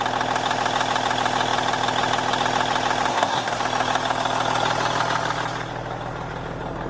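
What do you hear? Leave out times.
1999 Peterbilt 379's diesel engine idling steadily, heard close up at the open engine bay.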